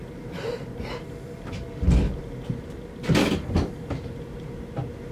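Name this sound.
knocks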